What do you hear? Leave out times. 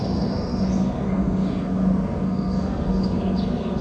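Outdoor nest-cam sound: a steady low hum under a haze of noise.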